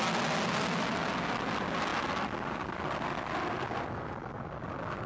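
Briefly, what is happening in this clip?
Jet noise from a military jet flying past the crowd.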